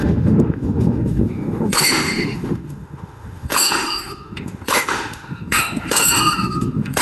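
A run of about six gunshots about a second apart, each hit ringing a steel dueling-tree target with a bright metallic clang.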